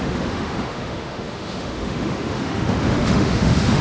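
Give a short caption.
Sea surf breaking on the beach.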